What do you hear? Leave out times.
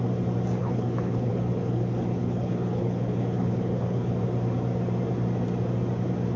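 A steady hum from a running kitchen appliance, with a low, even drone and a few faint clicks.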